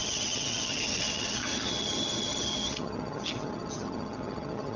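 Airbrush spraying paint: a steady airy hiss with a thin high whistle that cuts off about three seconds in. A few faint clicks follow over a low steady hum.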